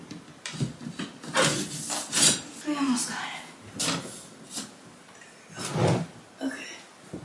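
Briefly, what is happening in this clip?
Sheer fabric curtains being handled and slid along a curtain rod: light rustling with scattered clicks and knocks at uneven intervals.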